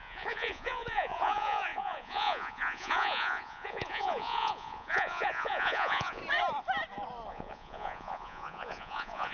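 Several men shouting and calling to one another during a soccer match, the words indistinct and overlapping.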